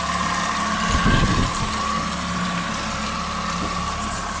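Outboard motor running steadily at low speed, pushing a boat slowly along. About a second in there is a brief louder sound over it.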